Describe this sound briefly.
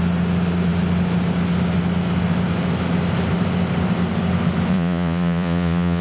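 Large diesel engines running steadily as a New Holland CR9070 combine harvester and a tractor towing a grain cart drive along a road.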